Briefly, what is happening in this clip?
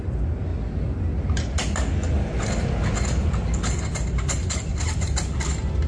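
Rapid metallic clicking of a 3/8-inch ratchet working a 5/8-inch spark plug socket on an extension to loosen a spark plug, with the tools clinking in the plug well. A lone click comes early.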